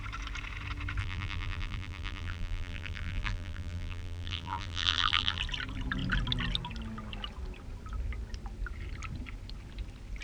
Mic/Recorder: Aquarian H2A / Fostex FR-2LE